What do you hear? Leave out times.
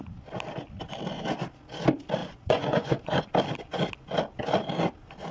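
A big metal spoon scraping flaky frost off the inside walls of a freezer, in a run of irregular strokes.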